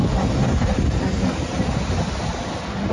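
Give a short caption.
Vintage electric tram rolling past on street track, its wheels clicking and clattering over the rails.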